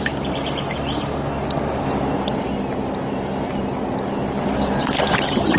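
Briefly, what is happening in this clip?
Small birds chirping in repeated quick trills over a faint steady hum.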